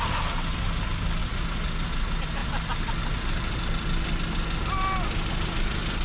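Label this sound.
car engine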